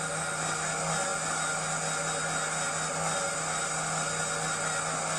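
Small electric motor and gear drive of a model helicopter's multi-blade rotor running at a steady speed: a constant whine with a low hum beneath it. It cuts off suddenly at the end.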